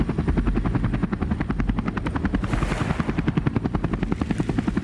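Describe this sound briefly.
Boat engine running steadily with a rapid, even throb.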